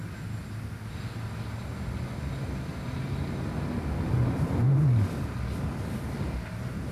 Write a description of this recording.
wind forcing its way into the apartment through a narrow slit in the window frame, creating mumbling and rumbling growls. construction works on the outside.